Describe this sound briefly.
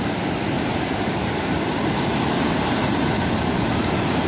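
Ocean surf breaking and washing up a sandy beach, a steady rushing noise.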